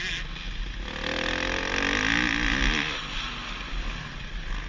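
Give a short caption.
Motocross bike engine, heard from the rider's helmet camera, revving hard out of corners and over the track, its pitch climbing again and again and falling off between runs as the throttle is opened and shut.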